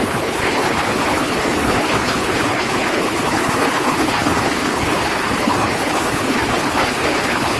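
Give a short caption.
Torrential rain pouring down steadily on trees and ground: an even, unbroken hiss.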